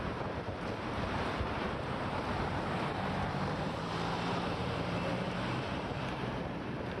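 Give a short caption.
Wind rushing over the microphone of a camera carried on a moving bicycle, a steady loud roar with street traffic mixed in.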